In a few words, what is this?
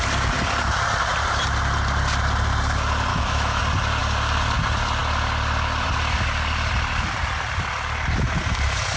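tractor engine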